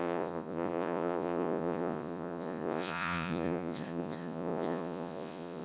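Wind buffeting the microphone, a loud uneven rumble. A brief distant voice comes about three seconds in, and a low steady hum follows it.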